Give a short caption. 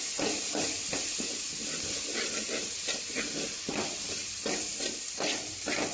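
Oil sizzling in a metal pan as garlic, green chillies, curry leaves and mustard seeds fry, with a metal spoon scraping and clinking against the pan at irregular intervals. The mix is being sautéed until its moisture cooks off.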